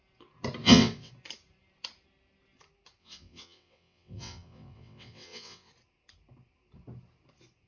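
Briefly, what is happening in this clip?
Irregular crinkling and clicking of a snack packet being handled while a chip is taken out.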